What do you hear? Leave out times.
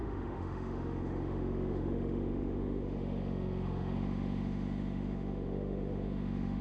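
Motorcycle engine running while riding, heard from the camera bike.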